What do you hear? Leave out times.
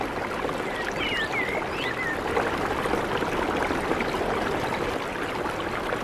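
Rocky mountain stream rushing and splashing over stones and small cascades, a steady rush of water.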